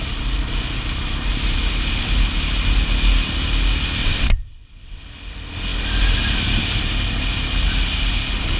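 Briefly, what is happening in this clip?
Kawasaki KFX400 ATV's single-cylinder four-stroke engine running steadily under way on a dirt trail, with rumble from the ride on the microphone.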